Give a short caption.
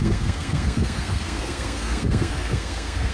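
Steady hiss of heavy rain and gusting wind from a 40–50 mph microburst, with wind buffeting the microphone in low rumbling gusts several times.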